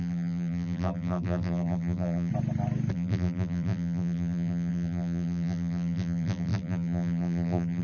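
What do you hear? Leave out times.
Steady low machine hum, made of several steady tones, running unbroken throughout.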